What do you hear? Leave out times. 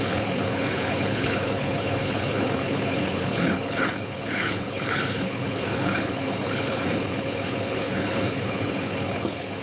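Wood lathe running steadily while a hand-held turning chisel cuts a spinning wooden sofa leg.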